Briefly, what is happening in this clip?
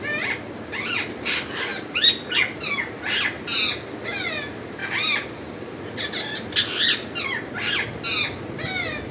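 Male rose-ringed parakeet giving a long series of short, high-pitched squawking calls, often in quick bunches of two to four, over a steady low hiss.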